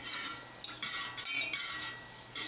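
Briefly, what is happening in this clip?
A metal spoon stirring water in a stainless steel saucepan, scraping and clinking against the pot's sides and bottom in several short spells. It is mixing blue food colouring into the dye bath.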